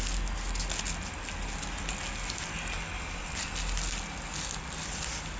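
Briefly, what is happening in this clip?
Bubble wrap and a plastic sleeve crinkling under fingers: scattered small sharp ticks and crackles over a soft rustle.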